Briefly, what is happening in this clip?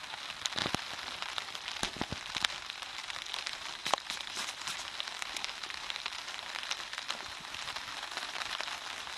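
Steady rain pattering on a nylon MTP basha tarp overhead, heard from underneath.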